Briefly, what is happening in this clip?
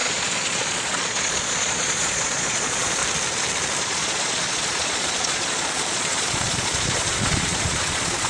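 Small waterfall: creek water spilling steadily over a long low rock ledge in several short cascades, a continuous rushing splash.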